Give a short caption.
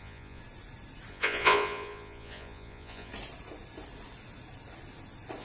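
Light clicks and knocks of kitchen utensils and cookware.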